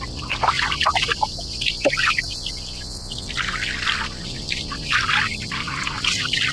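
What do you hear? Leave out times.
Small waves lapping and slapping against a moulded plastic kayak hull in many short, irregular splashes, over a steady high hiss.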